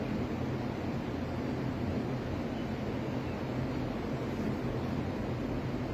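Steady hiss and low hum of milking-parlour machinery, with a milking cluster running on a cow.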